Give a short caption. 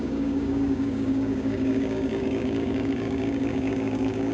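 Kawasaki Zephyr400χ air-cooled inline-four running through a Pretty Racing full exhaust.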